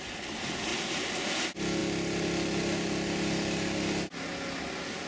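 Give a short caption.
Outdoor rushing noise of wind and sea, broken by several abrupt cuts.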